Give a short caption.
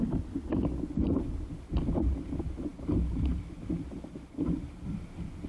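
Water splashing and slapping against the hull of an inflatable stand-up paddle board as it moves through small surf, in irregular uneven gushes and thuds, with wind buffeting the microphone.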